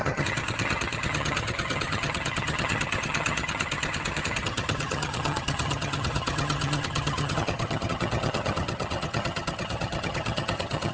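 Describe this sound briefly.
Engine of a small outrigger fishing boat running steadily, with a fast, even beat of firing strokes.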